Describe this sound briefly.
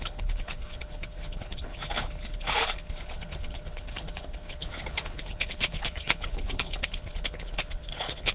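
Close-miked eating: chewing and bites with many small clicks and scrapes of utensils against a dish or container, over a steady low hum.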